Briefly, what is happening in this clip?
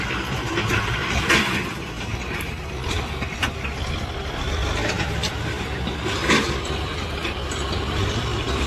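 Kubota M6040 tractor's four-cylinder diesel engine running steadily while the tractor pushes loose soil with its front dozer blade, with a few sharp knocks.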